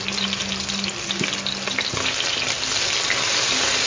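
Sliced onions frying in hot oil in a stainless-steel pot: a steady crackling sizzle that grows louder from about halfway through, as the onions are fried toward golden brown. A spoon stirs them near the end.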